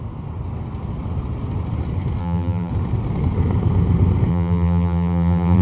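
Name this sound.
car engine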